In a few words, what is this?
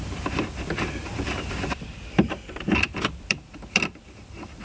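hand tool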